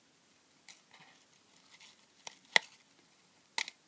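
A few short, sharp clicks and light rustles of hands handling a card wound with 20 gauge Kanthal resistance wire, the sharpest click about two-thirds of the way through.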